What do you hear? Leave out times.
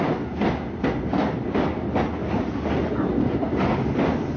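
High Speed Train (InterCity 125) departing: the wheels of the passing coaches click over rail joints in a quickening rhythm.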